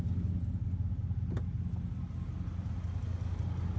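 Dodge Ram 1500's 5.7 Hemi V8 idling steadily with the air conditioning on. One sharp click about one and a half seconds in.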